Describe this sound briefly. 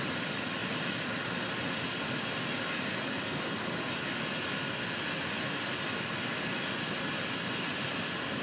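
Medical helicopter's turbine engines running steadily on the ground.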